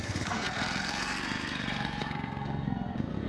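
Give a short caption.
Street noise heard from a moving vehicle: heavy wind buffeting on the microphone over a running engine, with a few short horn toots.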